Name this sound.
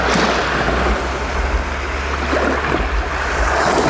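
waves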